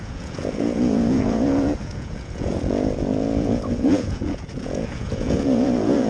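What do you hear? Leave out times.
KTM enduro motorcycle engine heard close up from the bike, revving up and down in short bursts as the throttle is opened and shut over rough ground.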